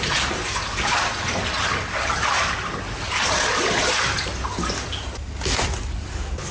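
Water sloshing and splashing in a sink as fresh pea shoots are washed by hand, with several splashes as dripping handfuls are lifted out into a bamboo basket.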